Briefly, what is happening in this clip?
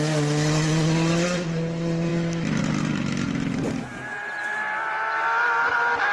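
Rally cars passing at full throttle, three passes one after another, each engine revving up and dropping back with the gear changes.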